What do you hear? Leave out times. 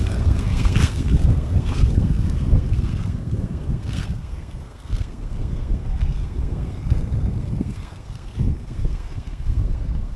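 Gusty wind buffeting the microphone, a low rumble that swells and fades in waves, with a few light clicks scattered through it.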